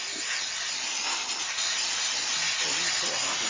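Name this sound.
aerosol spray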